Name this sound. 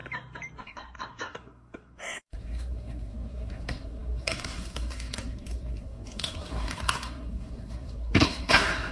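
cat eating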